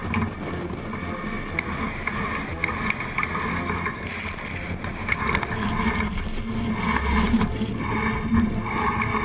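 Wind buffeting the microphone of a deck-mounted camera on a sailing yacht under way, with water rushing along the hull and scattered short knocks from the deck and rigging.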